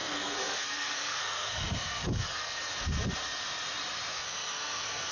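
Dyson Supersonic hair dryer running at its highest fan speed: a steady rush of air with a faint high whine. Two brief low gusts come about a second apart in the middle.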